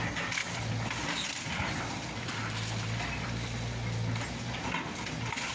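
Tracked hydraulic excavator pulling down a wrecked wood-frame building: its diesel engine drones under load, swelling and easing in stretches of about a second, with crunching and cracking of debris as the boom works the wreckage.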